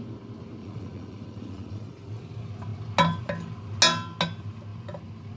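Wooden spoon knocking against a stainless steel cooking pot, the pot ringing: a few sharp clinks between about two and a half and four and a half seconds in, over a steady low hum.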